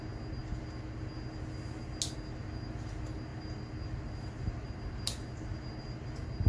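Panasonic servo motor and drive on a test bench giving a steady low hum with a faint steady tone. A sharp high tick comes about every three seconds, and a low thump comes near the end.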